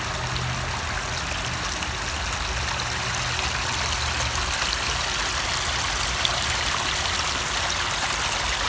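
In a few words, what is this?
stream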